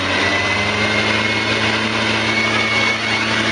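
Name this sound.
leaf blower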